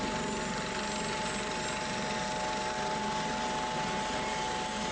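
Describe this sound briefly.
Steady whine of a multirotor drone's propeller motors.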